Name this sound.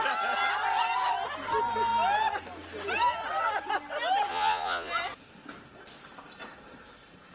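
voices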